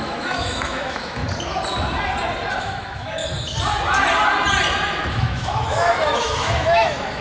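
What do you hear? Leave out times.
Gym crowd noise at a basketball game: spectators calling out and cheering over the thump of a dribbled basketball.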